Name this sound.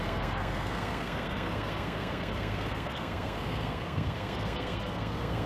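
diesel truck engine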